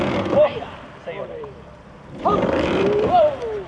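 A man's loud shouted calls to a trainera rowing crew, two long drawn-out shouts about two and a half seconds apart, in time with the strokes, over a steady hiss of the boat moving through the water.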